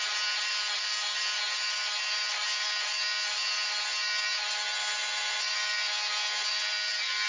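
Oscillating multi-tool with a toothed blade running steadily with a high buzzing whine, the blade held against the palm of a hand. Near the end it is switched off and its pitch falls as it winds down and stops.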